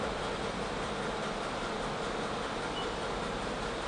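Haas TM-1P CNC mill drilling a 304L stainless steel flange under flood coolant. The spindle and the splashing coolant make a steady, even machine noise.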